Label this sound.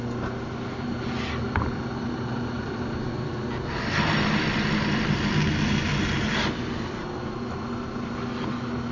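drill press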